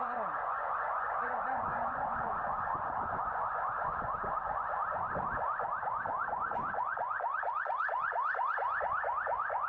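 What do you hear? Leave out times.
Ambulance siren sounding continuously in a fast, repeating rising sweep.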